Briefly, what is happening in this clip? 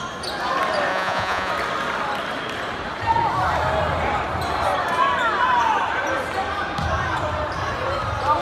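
Basketball being dribbled on a hardwood court, with short shoe squeaks, under a steady murmur of crowd chatter echoing in a large arena.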